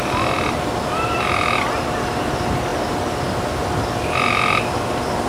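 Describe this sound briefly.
A frog calling.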